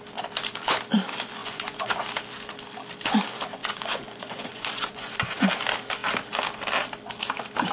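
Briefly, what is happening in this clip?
Plastic wrapping crinkling and crackling as it is handled and cut with scissors around a model locomotive, with many short sharp clicks.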